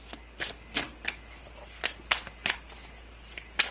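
Tarot cards being shuffled and handled by hand, a run of short, sharp, irregular snaps.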